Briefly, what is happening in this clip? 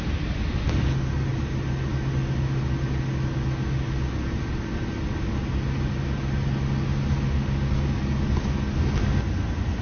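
Coach bus engine and road noise, a steady low drone.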